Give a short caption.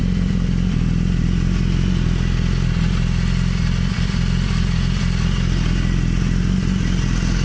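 BMW S1000RR's inline-four engine idling steadily through an Akrapovic exhaust, with no revving.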